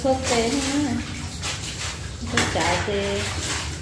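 Wet clothes being rubbed and swished by hand in water in a plastic tub, with irregular splashing and sloshing.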